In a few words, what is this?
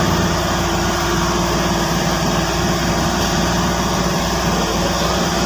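engine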